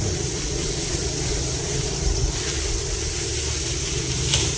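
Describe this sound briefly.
Dry upland rice stalks and panicles rustling as they are gathered and plucked by hand, with a few sharp clicks and a steady low hum underneath.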